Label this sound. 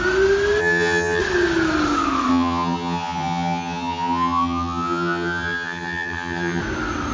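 fire engine siren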